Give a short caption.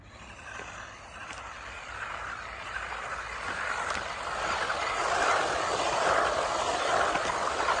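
Small 1/16-scale 4WD RC car on road tyres driving across rough tarmac.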